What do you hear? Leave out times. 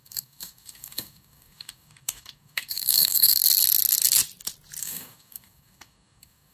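Utility knife blade slicing through a bar of soap scored into small cubes, the cubes crackling and breaking off under the blade.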